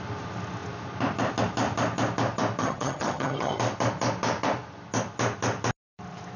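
Rapid, even tapping on a container, about five taps a second, starting about half a second in and stopping about five and a half seconds in.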